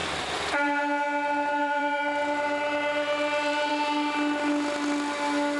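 Trumpet air horn on a 1969 Cony 360 mini truck blowing one long, steady, unbroken note. The note starts about half a second in, after a short stretch of wind and road noise.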